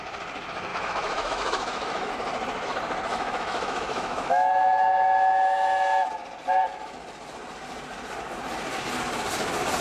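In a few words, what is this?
steam locomotive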